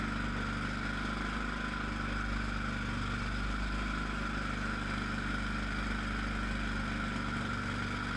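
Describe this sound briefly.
Allis-Chalmers HB-112 garden tractor engine running at idle.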